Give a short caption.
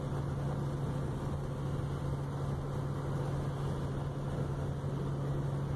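Steady engine drone and road noise heard from inside a truck cab cruising down a highway.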